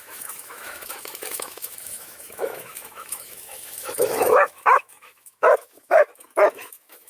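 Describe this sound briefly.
Dog barking.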